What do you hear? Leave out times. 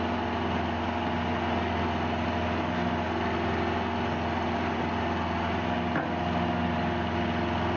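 John Deere 500C backhoe's engine running steadily while the hydraulic boom and bucket dig and dump gravel.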